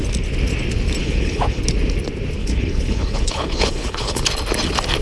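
Strong wind buffeting the microphone in a loud, steady rumble, with the quick, irregular footfalls of someone running.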